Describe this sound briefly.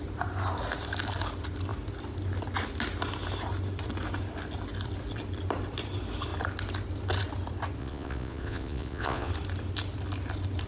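Close-miked biting and chewing of crispy fried chicken: repeated crunches of the breading with wet chewing between them.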